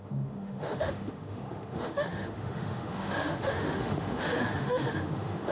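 A woman gasping and breathing hard in short, uneven breaths with small whimpers, waking in distress from a nightmare.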